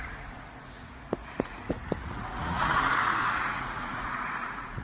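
A BMW 3 Series car drives past: a rush of engine and tyre noise swells to its loudest about three seconds in and then fades as it moves away. A few sharp clicks come just before it.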